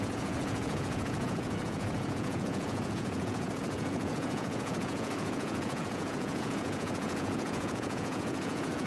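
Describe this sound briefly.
Steady helicopter engine and rotor noise heard from aboard the aircraft, a dense roar with a constant hum underneath.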